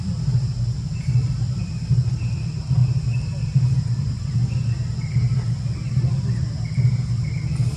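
Steady high-pitched drone of insects, with short high chirps coming and going, over a constant low rumble.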